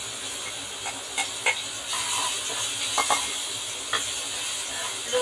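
Chopped vegetables sizzling in hot oil in a stainless-steel wok, with a spatula scraping and clicking against a metal bowl and the pan as they are tipped in and stirred.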